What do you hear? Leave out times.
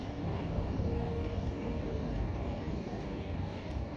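A modern low-floor electric tram moving off along the tracks, a steady low rumble with a faint hum that comes and goes a few times as it draws away.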